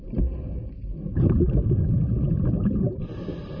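Scuba diver breathing through a regulator underwater: exhaled bubbles gurgle and crackle for about two seconds, then a short hiss of inhalation comes near the end.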